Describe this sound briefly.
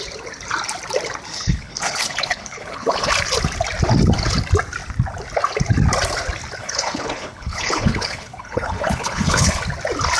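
Floodwater sloshing and splashing around the legs of a person wading through it, in uneven surges with each step.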